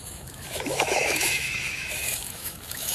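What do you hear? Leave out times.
Footsteps on grass, a few soft steps, over a steady low rumble.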